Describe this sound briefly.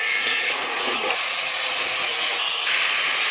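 A power tool running steadily against metal with a hissing grind.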